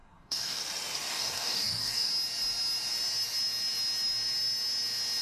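Corded angle grinder running at full speed with a steady high whine, grinding down a welded-in steel sleeve at the Jeep's front steering knuckle. It starts suddenly about half a second in.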